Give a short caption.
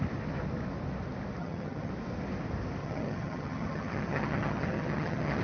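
Steady rush of a fast ferry's churning wash and engines as it manoeuvres stern-in to the quay, with wind on the microphone.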